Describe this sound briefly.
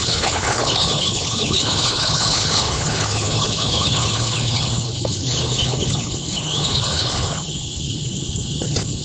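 Outdoor ambience.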